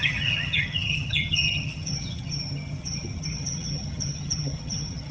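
Bird calling: a few short sliding notes, then a steady string of short high chirps about two a second, over a low background rumble.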